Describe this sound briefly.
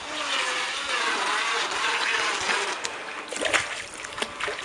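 Small battery-powered RC speedboat running across a swimming pool: its little electric motor and the hiss of its spray, rising and falling as it moves.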